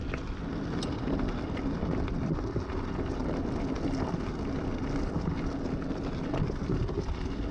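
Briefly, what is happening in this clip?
GT Avalanche mountain bike rolling fast along a gravel and dirt trail: continuous tyre noise over the gravel, with frequent small knocks and rattles from the bike as it goes over bumps.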